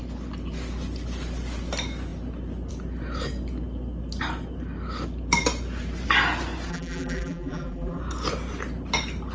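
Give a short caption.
Close-up eating sounds: chewing and slurping of noodle soup, with chopsticks clicking against a stainless steel pot now and then.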